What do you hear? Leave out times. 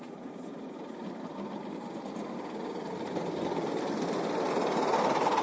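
Gauge 1 model train with a rake of coaches rolling past on garden railway track.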